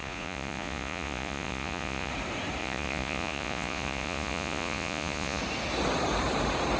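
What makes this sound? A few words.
waterfall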